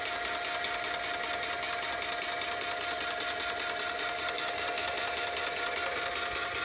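Graco airless paint sprayer's piston pump running steadily while priming, pushing air out through the return hose into a bucket of water before it is fully primed. A steady hum.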